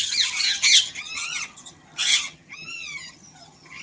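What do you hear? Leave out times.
Baby parrots (green parakeet chicks) calling with short, harsh squawks.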